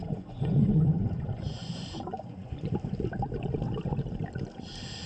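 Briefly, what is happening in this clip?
Scuba diver breathing through a demand regulator.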